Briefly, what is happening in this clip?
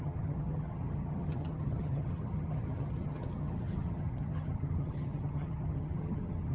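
Steady low rumble of a moving passenger train heard inside the carriage.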